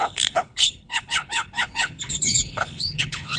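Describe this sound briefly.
Javan myna singing a long, fast run of harsh chattering, clicking and squawking notes, broken by brief pauses.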